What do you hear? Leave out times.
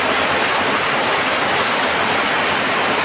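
Heavy rain falling on corrugated tin roofs and streaming off the eaves: a steady, dense hiss.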